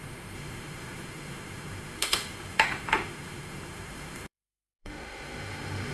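Water simmering around dumplings in a frying pan, a steady bubbling hiss with three sharp pops about midway. After a brief break in the sound, a louder hiss that fades away over a second or so.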